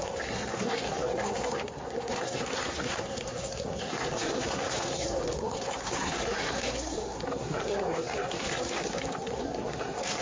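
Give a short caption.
Kayak paddle strokes splashing and dripping on calm water.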